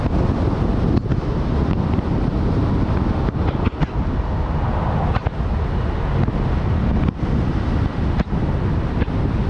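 Wind buffeting the microphone over the steady road and engine noise of a Jeep Rubicon on the move.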